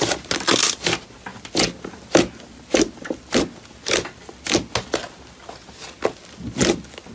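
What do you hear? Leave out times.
Hand-worked slime giving quick sticky clicks and crackling pops as it is squeezed, stretched and pressed.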